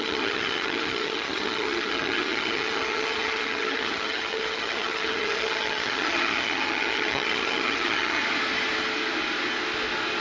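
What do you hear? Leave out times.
A hair dryer blows steadily with a vacuum cleaner running faintly underneath. It is an even, unchanging rush of air with a constant motor hum, used as white noise.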